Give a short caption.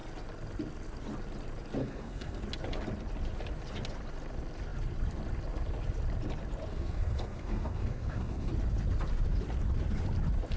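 Small boat under way on choppy water.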